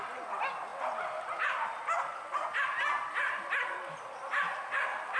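A pack of hunting dogs yelping and barking over and over in high-pitched, rapid calls.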